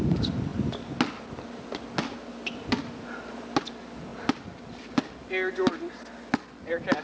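Basketball bouncing on a concrete driveway in separate sharp knocks, roughly one to two a second, after a louder noisy clatter right at the start. Faint voices come in briefly near the end.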